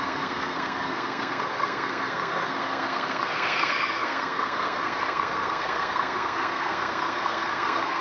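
Heavy truck's diesel engine running steadily, with a brief higher hiss about three and a half seconds in.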